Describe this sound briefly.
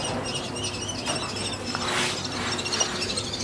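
Young common kestrels calling.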